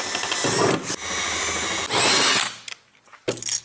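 Cordless drill with a small bit drilling a hole through a van's sheet-metal rear door: the motor whines steadily for nearly three seconds, getting louder and rising in pitch just before it stops. A few light rustles follow near the end.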